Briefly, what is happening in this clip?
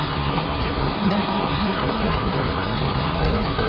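Steady background hiss with a faint low hum, unchanging throughout: room tone or recording noise, with no distinct event.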